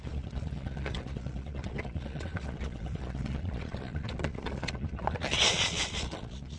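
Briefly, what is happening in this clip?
Footsteps on a lashed-bamboo walkway over the sea, the slats giving scattered light knocks and creaks, over a steady low rumble.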